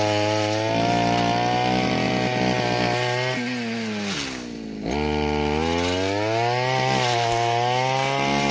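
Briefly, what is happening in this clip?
Stihl brush cutter engine running at high revs, its pitch wavering as the blade works through brush.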